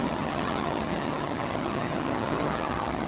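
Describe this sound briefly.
Steady jet noise from a Boeing 747's four engines at takeoff thrust as the airliner climbs away, heard from behind.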